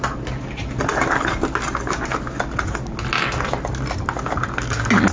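Hands handling a Zuru 5 Surprise Mini Brands capsule ball and small plastic miniatures: many small plastic clicks and taps with brief crinkles of the wrapper.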